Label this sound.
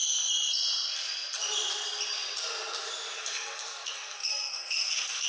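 table tennis ball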